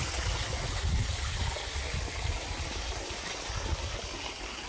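Wind buffeting the phone's microphone in gusts, with a steady hiss of open air.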